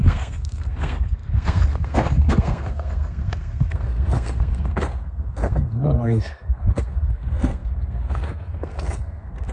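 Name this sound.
footsteps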